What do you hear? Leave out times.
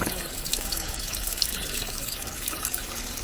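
Spring water pouring from a pipe into a stone trough, a steady trickle and splash.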